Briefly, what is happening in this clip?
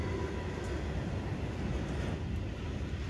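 WAG-12B electric freight locomotive sounding its horn while passing at speed.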